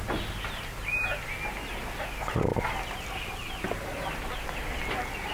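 Chickens clucking in the background, with one short dull thump a little under two and a half seconds in, the loudest sound here.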